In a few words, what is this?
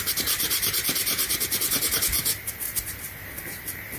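cotton ball rubbing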